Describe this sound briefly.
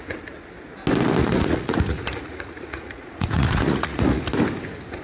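Fireworks battery firing.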